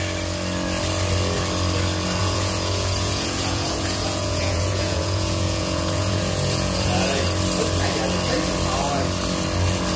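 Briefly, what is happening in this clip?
Motorized disinfectant sprayer running steadily, its pump motor holding one even hum under the hiss of spray from the wand as the carts are wetted down.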